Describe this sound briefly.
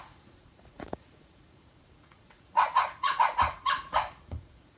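Battery-powered schnoodle puppy plush toy playing recorded dog yaps through its small speaker.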